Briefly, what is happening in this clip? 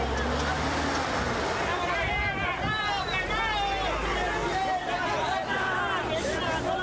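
A crowd of people shouting and talking over one another.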